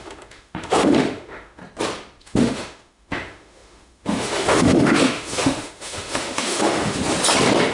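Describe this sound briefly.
Styrofoam packing blocks and plastic wrap handled and rubbed while a metal tube is worked free.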